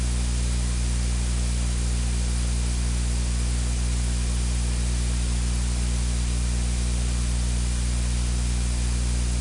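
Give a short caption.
Steady electrical hum with a low buzz of evenly spaced tones and a faint hiss, unchanging throughout. No voice comes through, which points to a recording whose speech has dropped out and left only the hum of the audio chain.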